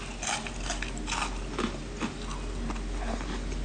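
A person biting into and chewing garlic bread dipped in marinara sauce: a quiet run of short, irregular crunches.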